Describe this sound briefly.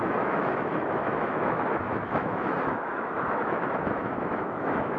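Wind buffeting the microphone of a camera on a moving bicycle: a steady, dense rushing noise.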